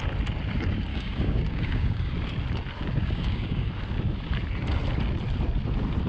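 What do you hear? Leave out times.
Wind buffeting the camera's microphone as a downhill mountain bike rolls over gravel and dirt trail, with tyres crunching and many short knocks and rattles from the bike on the rough ground. It grows louder as the bike picks up speed.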